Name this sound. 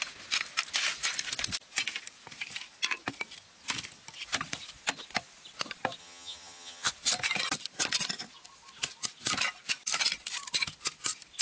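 bamboo splitting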